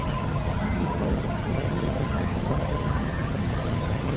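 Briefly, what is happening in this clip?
Outdoor background of faint, indistinct voices of people nearby over a steady low hum.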